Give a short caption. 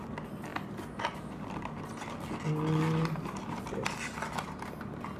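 Clear plastic blister packaging and a small cardboard box of a diecast model car being handled: scattered crinkles and clicks, over a steady low hum.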